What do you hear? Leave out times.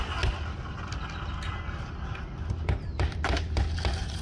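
Hammers driving nails through vinyl siding into the wooden wall, in quick runs of three to six blows with short pauses between, over a steady low hum.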